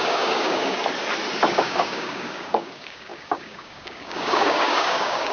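Hull of a narrow rowing boat sliding along a ribbed launching mat, a hissing scrape in two stretches, the second about two-thirds of the way in, with a few light knocks between.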